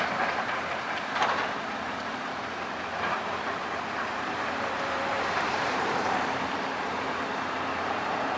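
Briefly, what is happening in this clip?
Cat 320D hydraulic excavator working: its diesel engine runs steadily under load while the bucket digs and dumps earth, with several sharp metallic clanks from the bucket and linkage.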